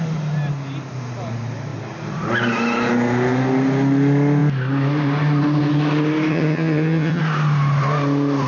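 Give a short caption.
Rally car engines revving hard and dropping back again and again as the cars accelerate, shift and brake through tight corners, with tyres squealing at times.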